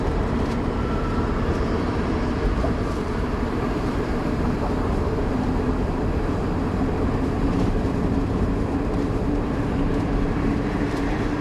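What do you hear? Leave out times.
Inside the cab of a VW Worker 15-180 4x4 truck cruising at highway speed: the diesel engine runs at a steady pitch under a constant rumble of tyre and road noise.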